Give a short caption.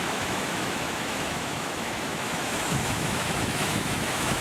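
Sea surf breaking and whitewater washing up the beach, a steady rush of foaming water, with wind buffeting the microphone in gusts.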